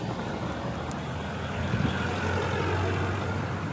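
Road traffic: a passing vehicle's engine drone over general street noise, growing louder about two seconds in and easing off near the end.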